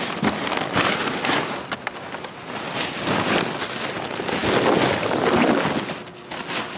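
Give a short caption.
Plastic bags and packaging rustling and crinkling as they are handled and pulled open by hand, an irregular crackling rustle with short sharp crackles throughout.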